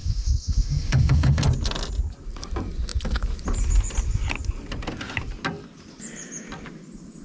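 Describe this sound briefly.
Clicks and knocks against the aluminum john boat as a largemouth bass is unhooked by hand.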